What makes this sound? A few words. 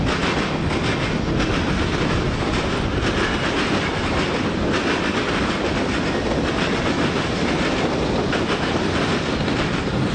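freight train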